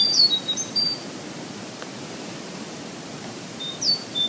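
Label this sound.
bird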